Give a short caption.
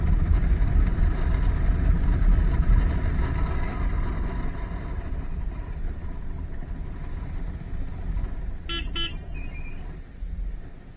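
Motorcycle ride.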